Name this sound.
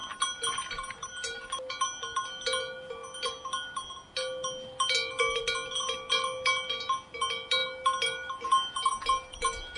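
cowbell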